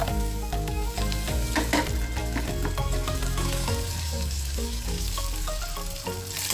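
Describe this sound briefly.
Sweet corn kernels sizzling in margarine in a non-stick frying pan as they are stirred and tossed, with a few sharp clacks against the pan.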